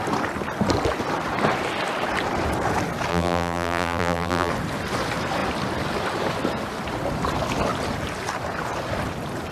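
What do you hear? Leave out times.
Sea water washing and lapping around ice: a steady rush of water with frequent small clicks and knocks.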